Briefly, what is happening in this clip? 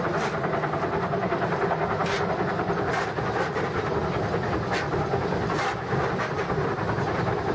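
Cab noise of the Swedish B3-class steam locomotive No.130 running with a train: a steady loud rumble and hiss, broken by sharp clicks and knocks at irregular intervals.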